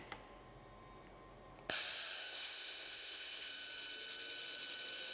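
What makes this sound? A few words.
laser welder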